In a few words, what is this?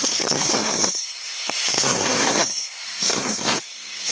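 angle grinder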